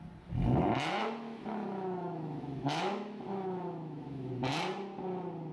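Nissan 370Z's 3.7-litre V6 (VQ37VHR) blipped from idle three times through a full Armytrix cat-back exhaust. Each rev rises sharply with a loud rasp at the top, then falls back toward idle. The first starts about half a second in, the others about two seconds apart.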